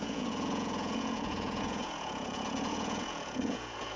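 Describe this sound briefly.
Enduro motorcycle engine being ridden hard, revving up and dropping back again and again as the throttle is opened and closed.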